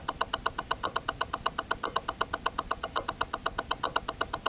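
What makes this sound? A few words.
watch movement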